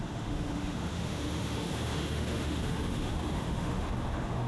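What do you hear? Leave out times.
Road traffic.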